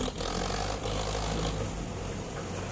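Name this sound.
tractor engine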